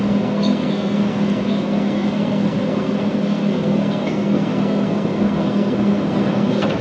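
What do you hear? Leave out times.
Diesel engine of a Madill 123 grapple yarder running steadily as the machine walks on its tracks: an even, low drone that does not change.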